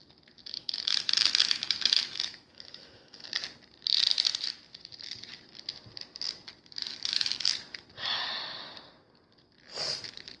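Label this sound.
action figure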